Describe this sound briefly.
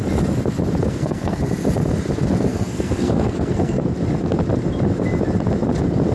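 Steady engine and road noise inside a moving bus.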